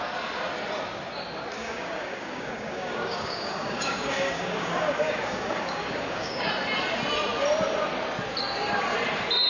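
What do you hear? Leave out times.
Crowd of spectators chattering in a large, echoing school gym, with scattered thumps and short high squeaks.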